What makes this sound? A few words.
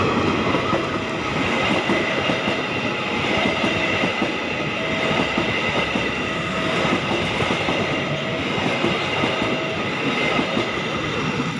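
passenger train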